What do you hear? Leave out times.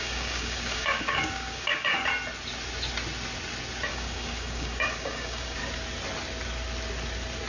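Chicken pieces sizzling in a frying pan while a utensil scrapes and clinks against the pan, lifting the cooked chicken out into a bowl.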